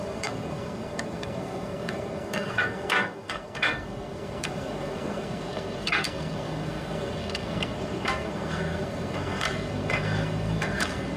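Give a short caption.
Steel spatulas clanking against a large flat griddle as goat offal is chopped and turned for taka-tak, over a steady sizzle of frying meat. The strikes come irregularly.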